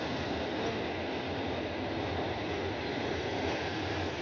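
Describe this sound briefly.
PKP Intercity passenger coaches rolling past along the platform: a steady, continuous rumble of wheels on rails with a strong low hum.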